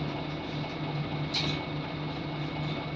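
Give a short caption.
Cabin sound of a Scania L94UB Wright Solar single-deck bus: a steady low drone with a thin, high-pitched whine over it, the strange whirring noise the bus makes. Scattered light rattles and clicks.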